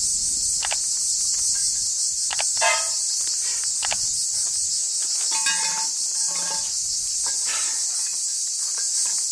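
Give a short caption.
A steady, high-pitched chorus of cicadas fills the summer air without a break. A few short, sharp knocks and clatters sound over it.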